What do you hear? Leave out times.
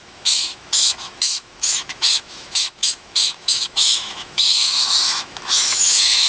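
Black felt-tip marker drawing on paper.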